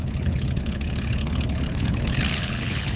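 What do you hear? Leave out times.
Inboard engines of antique wooden runabouts running at low speed as the boats pass, a steady low rumble.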